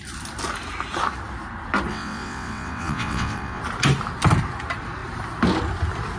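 Footsteps and knocks on a fifth-wheel RV's fold-out entry steps and door frame while climbing in: about five separate thumps and clicks, the sharpest about four seconds in, over a steady background hiss.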